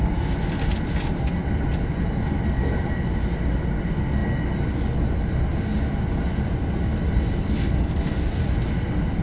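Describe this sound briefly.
Running noise of a Shōnan–Shinjuku Line commuter train heard from inside its Green car: a steady rumble of wheels on rail.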